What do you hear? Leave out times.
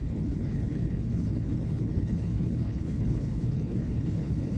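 Boeing 737-800's CFM56-7B turbofan engines at takeoff thrust, heard from inside the cabin during the takeoff roll, together with the rumble of the wheels on the runway. A loud, steady rumble with a faint high whine over it.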